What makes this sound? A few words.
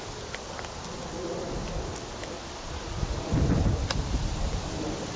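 wind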